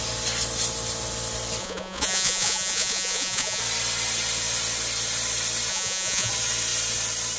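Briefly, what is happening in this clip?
Electric arc welding on a steel pipe grill body: the arc makes a steady hissing crackle.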